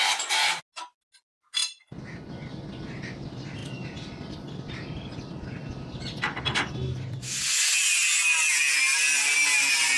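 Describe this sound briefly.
A quick run of metallic clicks.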